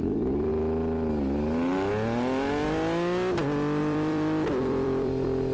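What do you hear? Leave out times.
2022 Yamaha XSR900's inline-three engine through a Kelpi full exhaust, heard from under the seat while riding. It holds a steady cruise.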